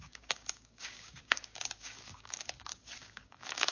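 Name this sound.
slime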